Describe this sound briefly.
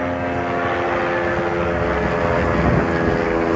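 Police helicopter flying overhead, its engine and rotor sound getting louder.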